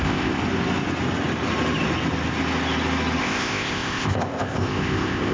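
Doosan wheel loader's diesel engine running steadily, with a short clunk about four seconds in.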